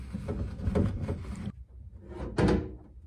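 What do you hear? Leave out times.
Stainless steel wire sink rack knocked and clinked against a stainless sink while being rinsed, with scattered sharp metal taps and water splashing.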